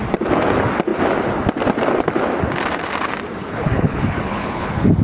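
Fireworks going off: several sharp bangs and cracks over a continuous crackling rush.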